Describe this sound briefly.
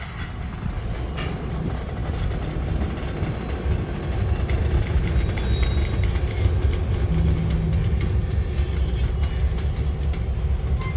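Freight train of covered hopper cars moving behind a diesel switcher locomotive: a steady low rumble of wheels on rail.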